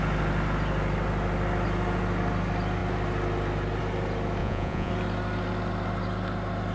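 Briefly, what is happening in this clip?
CASE tandem road roller's diesel engine running steadily with a low hum as the roller drives over fresh asphalt.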